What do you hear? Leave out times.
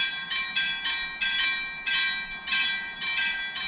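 Railway level-crossing warning bell ringing in a steady, rapid series of even strikes. This is the crossing's alarm sounding while the barriers are down for an approaching train.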